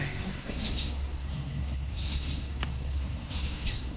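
A rooster's crow trailing off in the first half-second over a low rumble. After it come faint, high chirps in short clusters about every second and a half.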